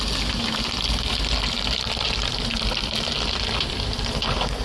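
Off-road vehicle climbing a muddy slope at a distance, its engine a faint wavering drone while the wheels slip a little at speed but keep gripping, under a steady hiss with scattered small clicks.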